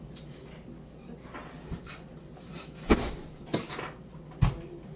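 A cat meows briefly right at the start, its call falling in pitch. It is followed by a few sharp knocks and thumps of things being handled, the loudest about three seconds in and again about four and a half seconds in.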